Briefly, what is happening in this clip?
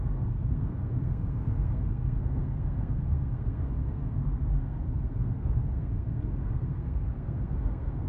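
Steady road and engine noise inside a moving car's cabin: a constant low rumble with no changes.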